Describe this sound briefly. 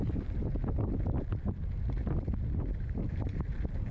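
Wind buffeting the microphone of a camera on a cross-country mountain bike in motion, with many short clicks and knocks mixed in.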